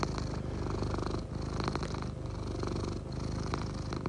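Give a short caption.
Egyptian Mau cat purring steadily close to the microphone, a continuous low rhythmic rumble.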